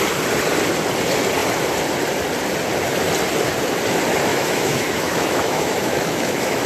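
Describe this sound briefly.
Muddy, sediment-laden flash-flood torrent rushing down a river channel, a steady roar of churning water without a break.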